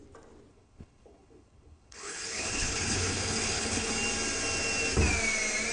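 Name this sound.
cordless drill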